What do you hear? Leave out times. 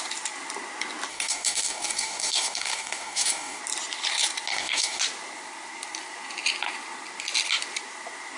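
Foil pouch of a LiPo battery cell being peeled and torn off by hand, crinkling and crackling in irregular bursts with short pauses between.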